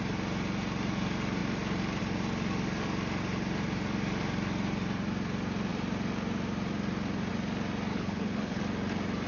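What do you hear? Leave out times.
Riding lawn mower engine running steadily, a loud, even drone with no changes in speed.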